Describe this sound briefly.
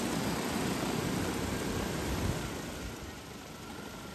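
DJI Agras T40 agricultural spray drone's rotors whirring as it lands.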